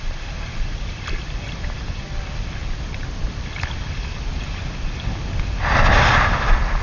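Wind buffeting the microphone over choppy sea water, with small waves lapping against the boat. About five and a half seconds in, two louder splashing washes of water come a second apart.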